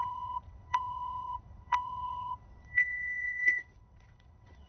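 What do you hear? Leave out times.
Workout interval timer's start countdown.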